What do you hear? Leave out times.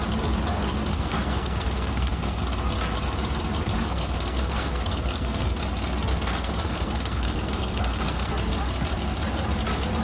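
Dirt late model race car's V8 engine idling steadily.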